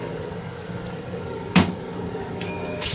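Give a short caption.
Steady hum of a moving M7 commuter rail car heard from inside its restroom, as the plastic toilet seat is handled and raised.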